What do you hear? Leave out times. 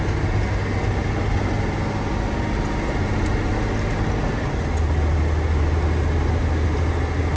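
Box truck's diesel engine and tyre noise heard from inside the cab at highway speed: a steady low drone.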